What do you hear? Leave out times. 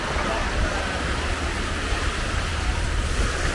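Beach ambience: surf washing on the shore, with wind rumbling on the microphone.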